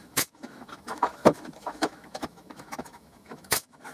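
Pneumatic brad nailer firing brad nails through a plywood back panel into the edge of a plywood box: three sharp shots about a second or two apart, the last the loudest, with lighter knocks from handling the box and tool in between.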